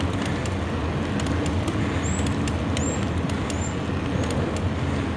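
Steady low drone of a vehicle riding up a paved road, with road and wind noise on the microphone. A few short high chirps sound near the middle.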